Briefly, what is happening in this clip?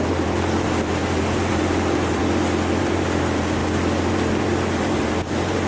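Motorboat engine running steadily underway, heard from on board: a constant low drone under a steady rushing noise.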